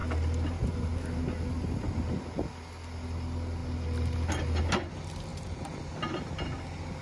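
CASE 851EX backhoe loader's diesel engine running steadily under working load as the backhoe digs and swings. About four and a half seconds in, soil dumped from the bucket pours onto the spoil pile with a few clunks.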